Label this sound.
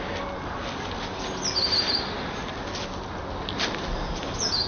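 bird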